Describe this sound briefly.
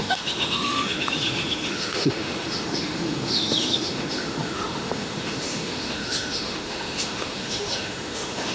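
Birds chirping and trilling: short high calls that come and go over faint outdoor background noise.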